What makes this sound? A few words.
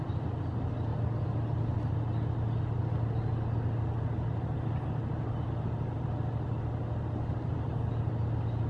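engine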